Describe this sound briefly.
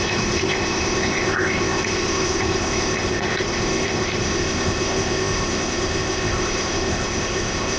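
Steady electrical hum with a faint hiss underneath, and a few faint small ticks now and then.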